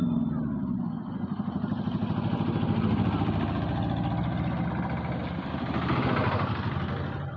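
A vehicle engine running with a fast, even pulse, growing louder to a peak about six seconds in and then fading away, as a vehicle passing on the road does. A few steady high tones start near the end.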